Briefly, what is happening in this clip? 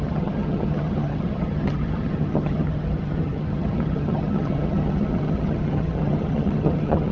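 A vehicle driving slowly along a dirt road, heard from inside the cab: a steady low engine and tyre rumble, with scattered small clicks and knocks.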